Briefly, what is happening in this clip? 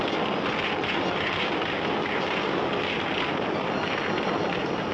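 A burning timber cabin: fire crackling steadily, a dense run of irregular snaps over a continuous rushing noise.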